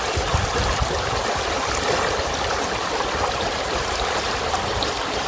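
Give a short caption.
Shallow rocky stream running over and around stones in small riffles: a steady rush of flowing water.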